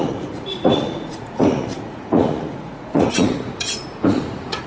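Blade chopping smoked eel on a plastic cutting board: steady sharp chops, about one every three-quarters of a second, with a few lighter clinks in the middle.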